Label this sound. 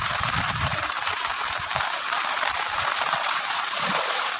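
rain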